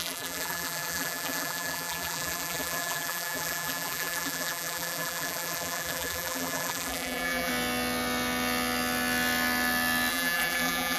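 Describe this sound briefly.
Stationary belt sander running while curved wooden chair parts are held against its moving belt: a steady machine hum with sanding noise.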